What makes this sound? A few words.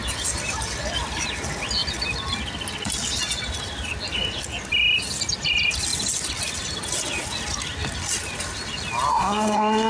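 cow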